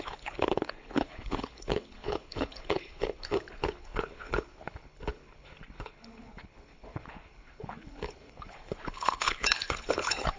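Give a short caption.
Close-miked biting and chewing of ice, with many rapid crunches in quick succession.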